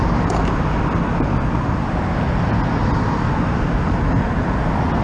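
Honda Valkyrie's flat-six engine idling steadily at a stop, with city cars and taxis driving past.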